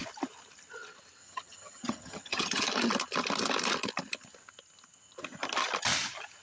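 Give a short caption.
Rustling and scraping handling noises from a plastic bottle holding live crabs, in several bursts.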